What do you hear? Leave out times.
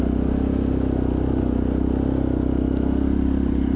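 Yamaha ATV engine running steadily while riding along a wet dirt trail, with faint scattered ticks over it.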